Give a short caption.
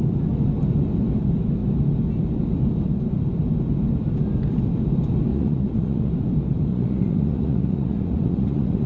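Airbus A330 cabin noise in flight, heard from a window seat over the wing: the jet engines and rushing air make a steady, even low rumble.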